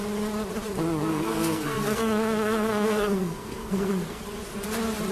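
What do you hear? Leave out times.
A swarm of honeybees buzzing as they fly around and forage, several wing-buzz tones overlapping and wavering in pitch.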